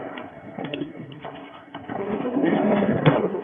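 Computer keyboard typing, a scatter of short key clicks, with a louder low cooing sound lasting about a second and a half in the second half.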